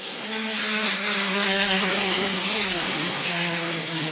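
A pack of compact touring race cars under full throttle on a green-flag restart, their engines swelling to a peak about two seconds in as the field passes, then easing slightly.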